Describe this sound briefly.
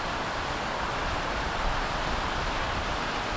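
Rushing water of a mountain waterfall and its rocky stream, a steady hiss.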